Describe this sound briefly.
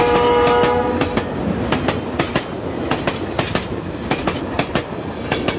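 Toy train running on plastic track with fast, even clicking and clattering of wheels and couplings.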